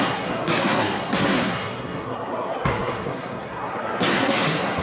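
Aerial firework shells bursting in a display: about five loud bangs at uneven intervals, one of them a deeper thump near the middle, each followed by a long echoing tail.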